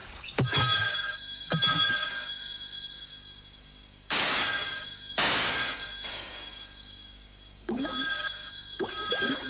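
Telephone bell ringing in a double-ring cadence: three pairs of rings, the pairs about three and a half seconds apart, each ring fading away slowly.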